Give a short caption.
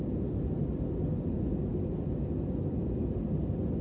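Airliner cabin noise during the climb: a steady low rumble of engines and rushing air, heard from a window seat.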